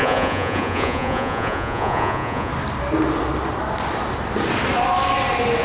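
A quiet room with only faint sounds: a faint voice briefly about three seconds in and again near the end.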